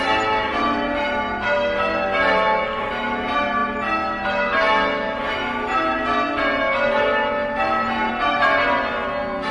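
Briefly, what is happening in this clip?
Church bells ringing on and on, many strokes following close on one another so that their tones overlap into a dense ring.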